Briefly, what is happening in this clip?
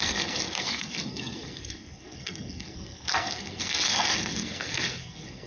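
Hand pruning shears snipping woody grapevine canes, a few sharp clicks, with leaves and branches rustling as the vine is handled.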